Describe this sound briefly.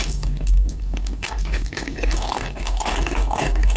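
Close-miked chewing of a sauce-glazed grilled chicken drumstick, with wet smacks and irregular crunches from the mouth.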